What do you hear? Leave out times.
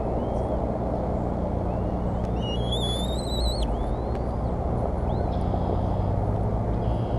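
Steady low background rumble at a bald eagle nest.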